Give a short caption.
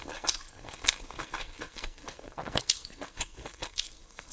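Close-miked chewing and biting into a pan-fried flatbread, with many irregular crisp crunching clicks.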